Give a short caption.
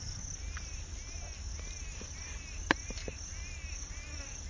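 Steady high-pitched insect drone.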